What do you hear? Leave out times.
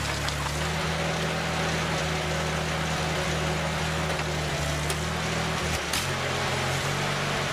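Bristol 25 crawler dozer's engine running under load as it pushes a heap of pine needles and soil, its steady low note dipping and recovering a few times, with a few sharp clanks.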